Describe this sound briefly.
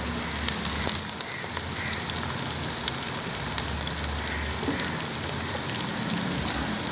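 Bitter gourd (karela) slices frying in hot oil in a kadhai: a steady sizzle full of fine crackling pops.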